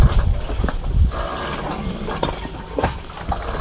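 Small waves lapping and slapping irregularly against a boat's hull, with a low rumble and a few soft knocks.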